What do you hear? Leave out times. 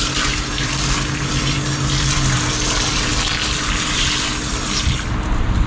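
Water pouring from a garden hose watering wand into a terracotta pot of potting soil.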